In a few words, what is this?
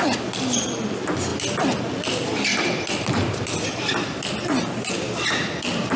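table tennis ball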